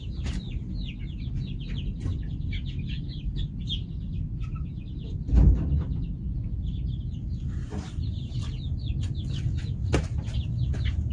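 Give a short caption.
Backyard chickens: many short, high peeps of young chicks with occasional clucks, over a steady low rumble. A few thumps break in.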